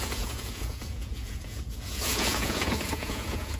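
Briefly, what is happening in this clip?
Plastic packaging rustling and crinkling as an item is handled and pulled out of a shipping box, with irregular handling noises over a steady low hum.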